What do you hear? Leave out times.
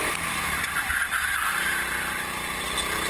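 Go-kart engine heard onboard under throttle, over a steady rush of wind noise.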